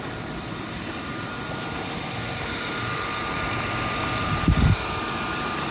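Steady machine drone, like an engine running, with faint steady tones rising in the mix partway through, and a brief low thump near the end.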